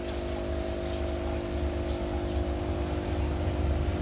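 Steady motor hum with a low rumble underneath, holding several constant tones, growing slightly louder near the end.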